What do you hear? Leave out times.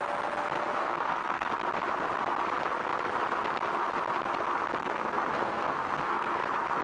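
BMW M3's S65 V8 exhaust at a steady cruise, heard from right at the rear exhaust tips and mixed with heavy wind and road noise.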